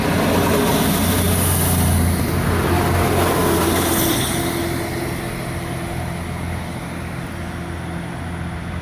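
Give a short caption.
Diesel passenger multiple unit running past on the track.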